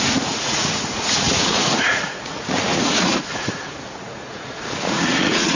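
Wind buffeting a handheld camera's microphone: a rushing noise that swells and fades in gusts about four times.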